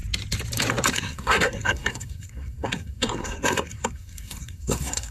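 Irregular scraping, rustling and clicking of a gloved hand working at the rubber throttle-cable grommet in a car's firewall, trying to pull it out.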